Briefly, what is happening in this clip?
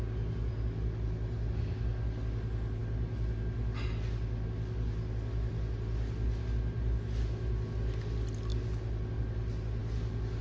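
Electric pottery wheel motor running with a steady hum.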